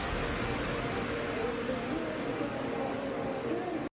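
Outdoor ambience at a motorcycle race circuit: a steady wash of noise with a faint wavering tone underneath.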